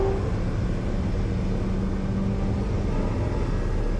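SSC Tuatara's twin-turbo 5.9-litre V8 heard from inside the cabin at speed: a loud, steady low drone with a hum that holds one pitch through most of it.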